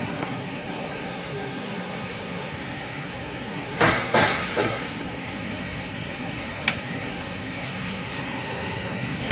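Metal clanks and knocks from the internals of a ZF 6HP28 automatic gearbox being handled inside its aluminium case: a quick cluster of clanks about three and a half seconds in, a single click a little later and another knock near the end. A steady low hum runs underneath.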